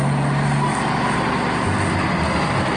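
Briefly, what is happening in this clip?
Steady truck-engine rumble accompanying a large plastic toy dump truck towing a line of toy trailers across dry grass.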